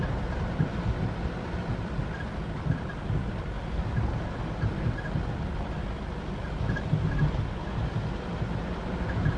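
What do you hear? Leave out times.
Mitsubishi Pajero driving off-road up a rough track: a steady low rumble of engine and tyres, mixed with wind buffeting the microphone.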